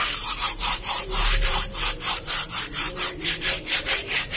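Dried mint being crumbled by rubbing the palms together over a plastic tub: a rhythmic dry rasping, about five strokes a second.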